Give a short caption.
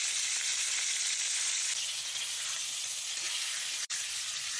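Chicken pieces frying in hot palm oil in a frying pan.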